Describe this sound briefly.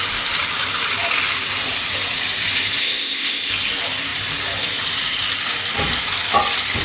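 Battery-powered TOMY toy train running on plastic track: a steady whirring rattle of its small motor and gears.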